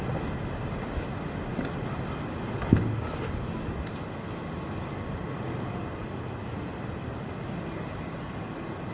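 Steady low rumbling background noise, with one sharp knock about two and a half seconds in.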